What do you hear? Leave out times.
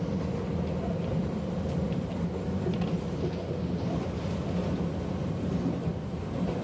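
Toyohashi Railway 1800 series electric train running steadily along the line, heard from inside the car: a constant rumble with an occasional clack of wheels over the track.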